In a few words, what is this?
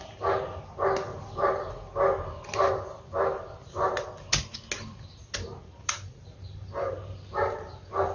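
dog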